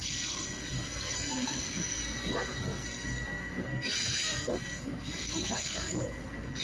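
Long Island Rail Road train running at speed, heard from inside the passenger car: a steady rumble with irregular wheel clicks and repeated short bursts of hiss. Another train passes close alongside from about four seconds in.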